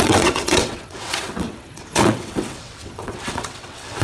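Slitting the packing tape on a cardboard shipping box and handling the box: scraping and crackling of tape and cardboard, with a few knocks, the loudest about two seconds in.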